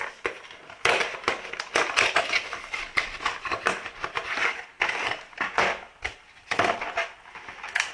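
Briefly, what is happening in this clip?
Handling of model-train packaging: a cardboard box and a clear plastic blister tray crackling and clicking as a model freight wagon is worked out of it, in several irregular spells with short pauses.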